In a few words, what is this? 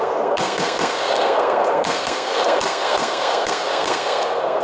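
rifle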